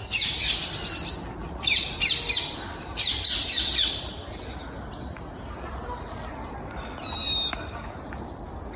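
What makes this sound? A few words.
songbird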